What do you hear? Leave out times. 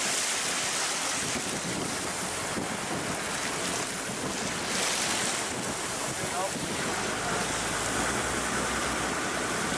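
Wind buffeting the microphone and water rushing and splashing past the hull of a boat under way at speed over choppy open sea, a steady loud rush that swells and dips in gusts.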